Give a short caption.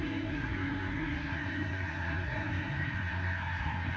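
BMW S1000RR superbike's inline-four engine pulling hard on track, heard on board. Its note holds high for most of the time.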